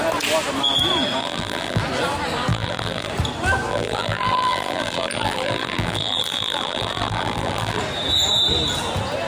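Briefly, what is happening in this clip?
Echoing sports-hall din: volleyballs repeatedly struck and bouncing on the hardwood floor amid the voices of players and spectators, with short high squeaks now and then.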